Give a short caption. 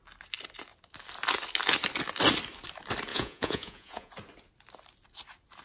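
Glossy slime being stretched, pulled apart and dropped into a glass tray.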